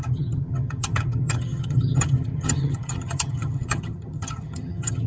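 Light metallic clicking, several irregular clicks a second, as the stripped Torx bolt of a Ford Ranger's belt tensioner pulley is spun out by hand on a bit and extension, now broken loose. A steady low hum runs underneath.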